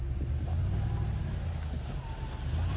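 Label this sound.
pickup truck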